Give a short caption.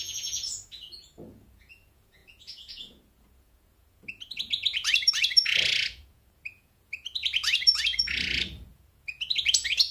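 European goldfinch singing.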